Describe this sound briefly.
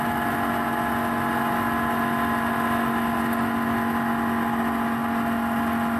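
NASCAR stock car's V8 engine at full speed around the oval, a steady drone heard from inside the cockpit, with road and wind noise.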